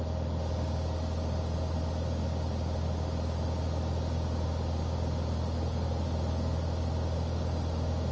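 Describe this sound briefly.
Light airplane's piston engine and propeller droning steadily in flight, a constant low hum with steady higher tones over it and no change in power.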